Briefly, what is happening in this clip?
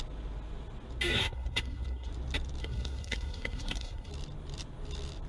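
Car driving, heard from inside the cabin: a steady low road and engine rumble, with scattered small clicks and rattles.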